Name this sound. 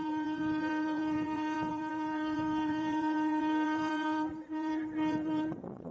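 train horn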